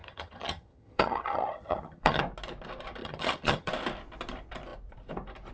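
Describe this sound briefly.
Irregular metallic clicks and clinks as nuts, washers and a metal mounting bracket are handled and fitted by hand onto a traffic light's mounting knuckle.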